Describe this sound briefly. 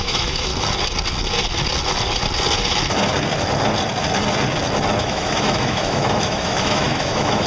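Water rushing and splashing along the hull of a small solar/pedal-powered trimaran underway, over a steady low rumble.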